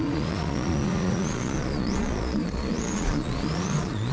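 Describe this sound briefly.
Supercharged mini jet boat's engine revving up and down under hard throttle, with a high supercharger whine that rises and falls with the revs over a rush of water and wind.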